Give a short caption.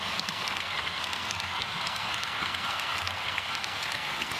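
Model trains running on a layout: a steady rattle of wheels rolling over the track, with faint clicks and the hum of the locomotive motors.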